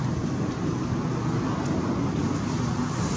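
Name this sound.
vehicle engine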